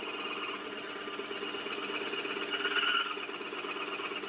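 Warco WM 180 lathe running at reduced spindle speed while a 13 mm twist drill in the chuck bores through an aluminium block: a steady machining whir and chatter of the drill cutting. The cutting noise swells briefly about three seconds in.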